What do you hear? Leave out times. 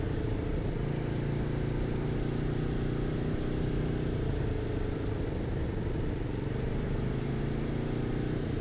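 ATV engine running steadily under way, its drone rising and falling a little in pitch with the throttle, over a rushing noise of wind and the dirt track.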